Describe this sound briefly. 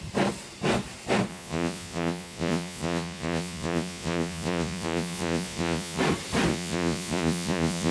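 BR Standard Class 2MT 2-6-0 steam locomotive starting away with its train. A hiss of steam comes first.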